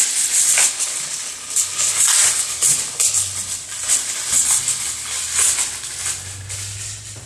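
Plastic bag being handled, crinkling in short irregular crackles, with one louder crackle about two seconds in.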